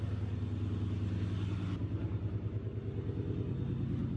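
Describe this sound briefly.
Chrysler 300's engine idling with a steady, pulsing exhaust note.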